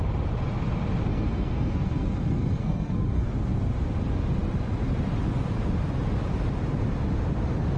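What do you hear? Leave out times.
Motorcycle riding along a road: engine, tyre and wind noise on the bike-mounted camera's microphone.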